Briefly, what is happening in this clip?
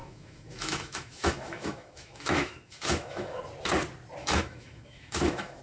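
Small kitchen knife cutting green chili peppers.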